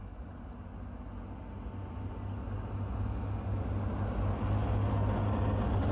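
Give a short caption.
Two-car Stadler Regio-Shuttle RS1 (class 650) diesel railcar approaching, its engine drone and wheel noise growing steadily louder as it nears.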